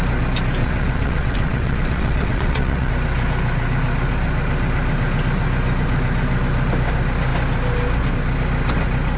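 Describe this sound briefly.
Farm tractor's diesel engine running steadily, heard from inside the cab while driving.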